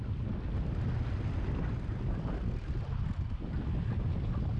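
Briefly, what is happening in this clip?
Wind buffeting the microphone over a steady low rumble from the boat's Suzuki outboard motor and the sea against the hull.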